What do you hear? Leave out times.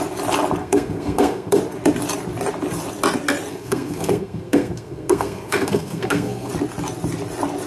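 A spatula stirring jaggery as it melts in a pan, scraping and knocking irregularly against the pan, over a steady low hum.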